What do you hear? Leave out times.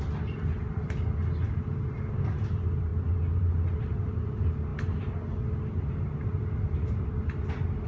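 Steady running rumble of a regional train at speed, heard inside a passenger coach, with a faint steady hum and occasional small clicks and rattles.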